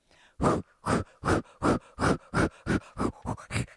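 A person blowing hard in rapid puffs of breath, about ten in a row, quickening a little toward the end: a puppeteer voicing a puppet blowing at a flower.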